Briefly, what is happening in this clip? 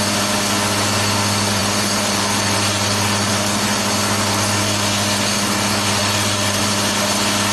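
Vibratory bowl feeder for rivets running: a steady low hum from its drive, with the constant rattle of steel rivets shaking up the bowl's spiral track and along a single linear track.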